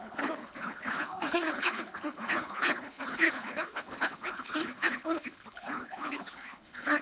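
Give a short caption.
A flock of young ducks, about 40 days old, quacking and chattering continuously as they feed, many birds calling over one another, with many quick clicks throughout.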